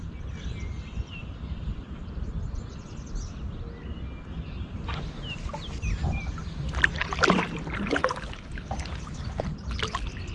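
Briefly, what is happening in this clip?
Small birds chirping and singing over a faint low rumble.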